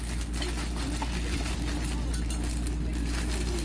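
Crinkling and crackling of a small plastic packet of screws being handled, over a steady low hum.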